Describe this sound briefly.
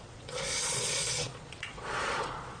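A person chewing a mouthful of beef and rice close to the microphone.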